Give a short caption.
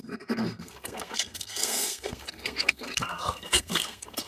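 Close-miked eating sounds: noodles slurped in several long, hissy pulls, with wet chewing and many small mouth clicks and smacks in between.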